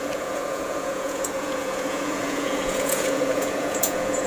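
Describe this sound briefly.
Small portable stick welder at work on a steel-wire cage.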